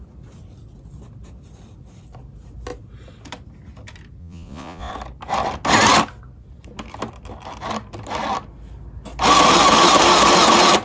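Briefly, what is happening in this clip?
Compact electric sewing machine stitching in runs.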